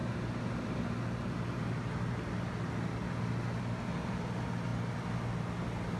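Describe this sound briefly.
Cessna 182's single piston engine and propeller droning steadily, heard from inside the cockpit on final approach.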